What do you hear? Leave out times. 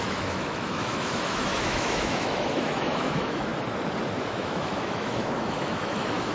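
River water rushing steadily, a continuous even noise with no breaks.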